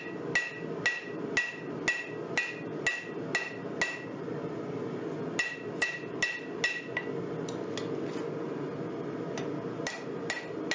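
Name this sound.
hammer on anvil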